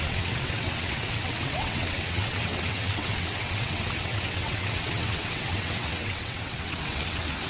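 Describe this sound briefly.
Fountain water splashing steadily: thin jets arcing into a pool and water spilling over rock mounds.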